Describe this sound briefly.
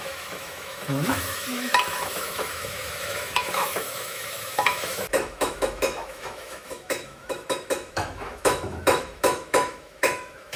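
Chicken frying with onion and whole spices in a pressure cooker pot as a spatula stirs it: a steady sizzle with a few scrapes.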